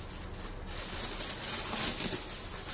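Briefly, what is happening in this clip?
Aluminium foil crinkling and crackling as hands press and crimp it around the rim of a non-stick pan, sealing it so the biryani's steam stays in for dum cooking.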